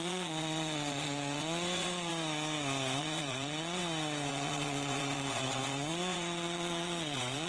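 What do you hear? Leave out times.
Two-stroke petrol chainsaw cutting into a large tree stump, the engine pitch sagging under load and picking up again as the chain bites through the wood.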